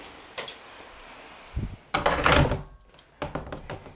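An interior door being shut: a low thump just before the halfway point, then the loudest sound, the door swinging into its frame and latching, lasting under a second, with a few light clicks and knocks before and after.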